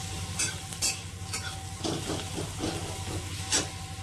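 Sliced onion, green chillies and grated garlic sizzling in hot oil in a steel kadhai, while a metal spatula scrapes and clinks against the pan several times as it stirs.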